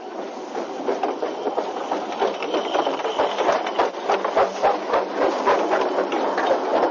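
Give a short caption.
Narrow-gauge Andrew Barclay 0-4-0 well tank steam locomotive pulling away.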